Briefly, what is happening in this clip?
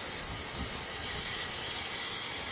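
An 1860s open-cab steam locomotive standing in steam, with a steady hiss of escaping steam.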